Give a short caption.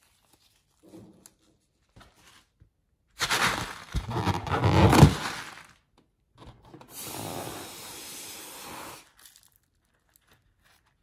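Thick liquid squeezed out of rubber balloons into a glass bowl.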